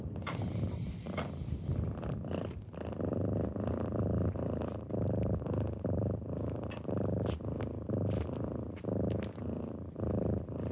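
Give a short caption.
Kittens purring close by, a low continuous purr that swells and fades in a steady rhythm with each breath.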